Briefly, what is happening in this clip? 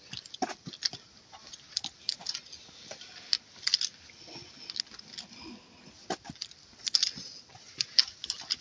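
Footsteps on a dirt forest trail with scattered twigs and dry leaves.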